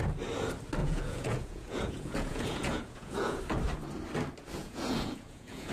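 Footsteps scuffing and crunching on a gravelly rock floor, roughly two steps a second.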